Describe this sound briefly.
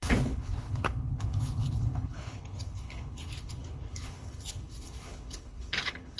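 Hand tools working the solenoid terminal nut of a Denso starter motor on a workbench: scattered metal clicks and clinks over a low steady hum.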